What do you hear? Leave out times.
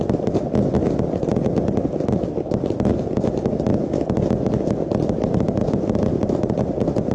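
Fireworks display: a dense, unbroken barrage of rapid bangs from launches and bursting aerial shells, the reports overlapping with no pauses.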